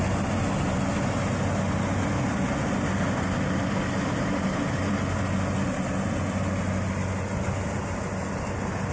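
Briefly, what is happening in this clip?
Kubota DC68G Harvesking combine harvester running steadily while cutting and threshing ripe rice: a steady diesel engine hum under the whirr of its threshing machinery.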